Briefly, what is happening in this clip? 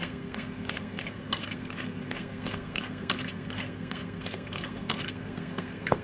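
Hand screwdriver driving a small screw into a metal chassis.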